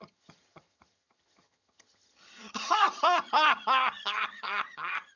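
A man laughing: short, quiet chuckles at first, building about two seconds in into loud, hearty laughter, a run of 'ha' pulses about three a second.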